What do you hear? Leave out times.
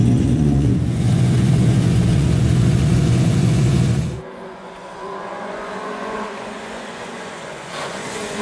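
Citroën C2 rally car's engine running steadily at idle, heard close up around the cockpit.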